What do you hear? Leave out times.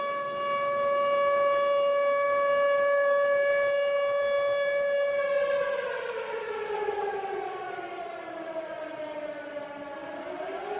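A siren wailing.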